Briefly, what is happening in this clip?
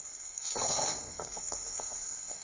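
Pancake batter sizzling in a hot frying pan, a steady hiss.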